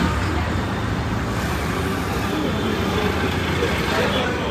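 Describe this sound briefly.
Street traffic noise.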